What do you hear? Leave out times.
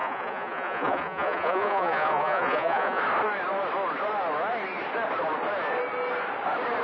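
A CB radio receiver on channel 28 picking up long-distance skip.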